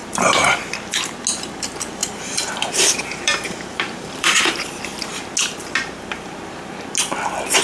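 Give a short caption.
Close-up eating sounds: a spoon knocking and scraping against a metal lunchbox tray several times, between wet chewing and mouth smacks.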